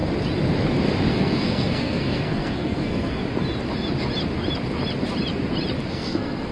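Steady low rush of sea wind and surf, with wind on the microphone. From about four to six seconds in, a quick run of about seven short high chirps.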